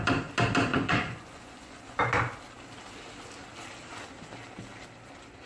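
A ceramic bowl knocking against a metal cooking pot several times in quick succession as flour is tipped out, and another clatter about two seconds in. Faint scraping of a wooden spoon stirring thick mung bean paste follows.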